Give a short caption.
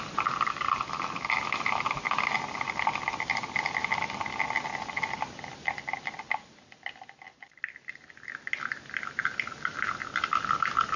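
Espresso machine pulling a shot through a bottomless portafilter: coffee streams and patters into a cup with a fine crackle over a faint whine that sags slightly in pitch.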